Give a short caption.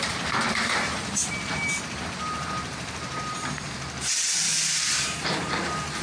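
Reversing beeper on a Volvo VM 270 dump truck sounding a steady run of short beeps over the truck's diesel engine running.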